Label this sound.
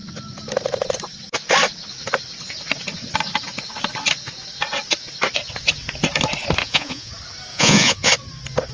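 impact wrench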